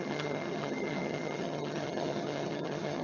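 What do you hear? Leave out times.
Steady cabin noise of an Embraer ERJ 195 airliner in its climb after takeoff: the sound of its turbofan engines and the airflow, heard inside the cabin, with a thin steady whine above it.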